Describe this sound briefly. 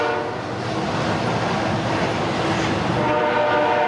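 CSX freight train's locomotive air horn sounding four blasts, long, long, short, long: the standard grade-crossing warning. Between and after the blasts, the steady rumble and wheel clatter of the locomotives and double-stack container cars passing close by.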